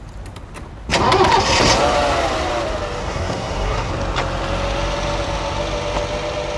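Audi Quattro's turbocharged five-cylinder engine starting about a second in, with a short rev that falls away to a steady idle.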